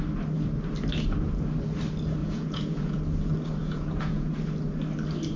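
A person eating with her fingers: wet chewing and lip-smacking, with scattered squelchy clicks, over a steady low hum. The eating is deliberately sloppy and noisy, put on to eat 'like an animal'.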